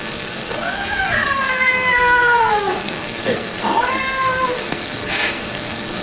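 A cat meowing: one long drawn-out call that falls in pitch, then a shorter call about a second later, followed by a brief breathy burst of noise.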